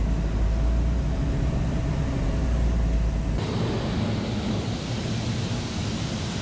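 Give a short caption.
A Peterbilt dump truck's diesel engine running, heard from inside the cab, with a steady whine over the low rumble as the bed is being raised.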